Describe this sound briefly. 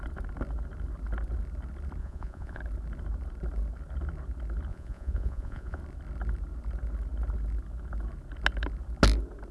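Mountain bike rolling on rough asphalt heard through a bike-mounted camera: a steady low rumble of the knobby tyres and frame vibration.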